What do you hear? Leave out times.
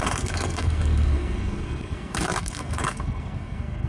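A car tyre crushing small shiny coloured ornaments on asphalt.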